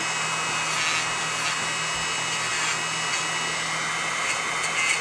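Dremel rotary tool running steadily at speed, its small wheel grinding rust off a small metal part: a constant high whine over a grinding hiss.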